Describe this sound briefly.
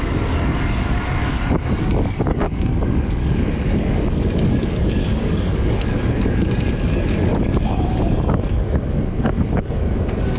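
Steady wind rushing over the microphone as a mountain bike rolls along an asphalt city street, with the hum of road traffic underneath.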